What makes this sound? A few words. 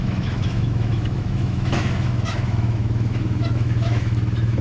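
vehicle engine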